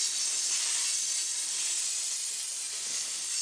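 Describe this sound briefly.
Freight train hopper cars rolling past at close range: a steady hiss and rumble of steel wheels on rail, with a faint high wheel squeal at times.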